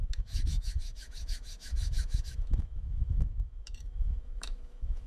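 Hand file scraping along the edge of a machined steel bar held in a milling-machine vise, deburring it: a run of quick, even strokes lasting about two seconds from about half a second in, then a few single scrapes and knocks.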